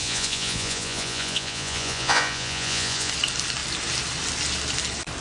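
Chopped onions sizzling in hot oil in a nonstick frying pan as they are stirred with a wooden spatula, with a brief knock about two seconds in.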